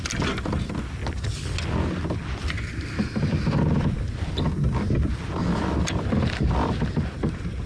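Handling noise aboard a fishing kayak: a few sharp clicks and knocks over a low, uneven rumble.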